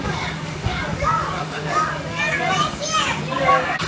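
Children playing, with overlapping high-pitched shouts and chatter, over a steady low hum.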